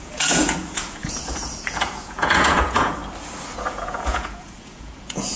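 Clicks and rattles of a small bench vise being loosened and a metal RCA plug on a cable being handled: a short clatter about half a second in and a longer one around two and a half seconds, then fainter rustling.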